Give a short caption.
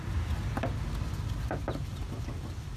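Light metallic clicks of a hand wrench being worked on the water pump bolts.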